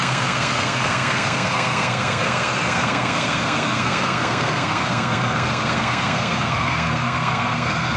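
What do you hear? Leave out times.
Twin turboprop engines and propellers of an ATR 42 running on the ground after landing: a steady low propeller hum under a broad rushing noise.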